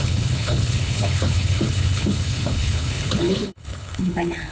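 Instant noodles and egg sizzling in a metal wok, stirred and scraped with a metal spatula that clicks against the pan about every half second. The frying sound drops away abruptly near the end.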